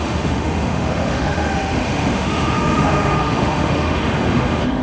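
Eaglet V2 RC seaplane's small brushed electric motor and propeller whining in flight, a steady high tone with several overtones. The whine stops abruptly near the end.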